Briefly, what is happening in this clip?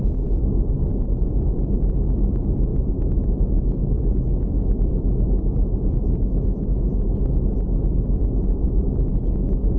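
Steady, deep rumbling noise that does not change, with almost nothing high-pitched in it: the masking sound of a subliminal track, with affirmations buried beneath it.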